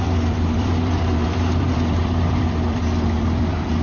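CNG-fuelled tipper truck's engine running steadily at low speed as the truck crawls past close by.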